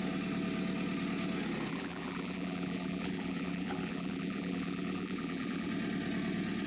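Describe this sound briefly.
JCB 3CX backhoe loader's diesel engine running steadily while the backhoe digs soil.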